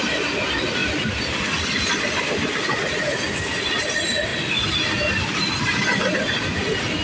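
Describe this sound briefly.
CSX freight train of tank cars and boxcars rolling past close by: a steady rumble of wheels on rail, with short high-pitched wheel squeals coming and going throughout.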